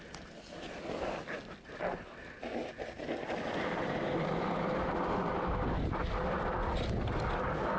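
Wind rushing over a GoPro Hero 8's microphone, with the rumble of a mountain bike rolling down a dry dirt trail. It starts patchy with a few knocks and builds into a loud, steady rush about four seconds in.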